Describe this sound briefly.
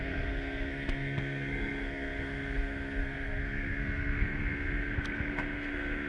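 Small fishing boat's engine running steadily under way, holding one even pitch.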